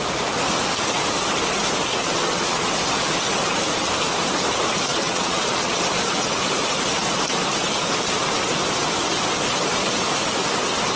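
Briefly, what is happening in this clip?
Steady, even rain falling on a wet, hard outdoor surface, the many small drop impacts blending into a continuous hiss.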